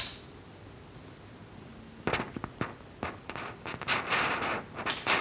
Poznan, Mateckiego street, kitchen - oatmeal in progress
again intrigued how different meals sound while cooking. oatmeal. mush keeps puffing with sharp bursts as the air sacks are released.